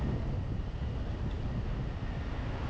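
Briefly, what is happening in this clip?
Steady low rumble of road and wind noise from a car driving along city streets.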